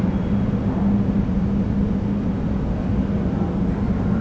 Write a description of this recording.
"Round noon with sun and dog in the time of COVID19" Soundscape, Chapter XXV of Ascolto il tuo cuore, città, Saturday March 22th 2020. Fixed position on an internal terrace at San Salvario district Turin, eighteen days after emergency disposition due to the epidemic of COVID19. Start at 11:41 a.m. end at 00:43 a.m. duration of recording 1h'01’30”.